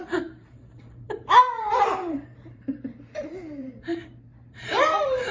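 Bursts of a child's laughter, each falling in pitch, the loudest about a second in and another building near the end.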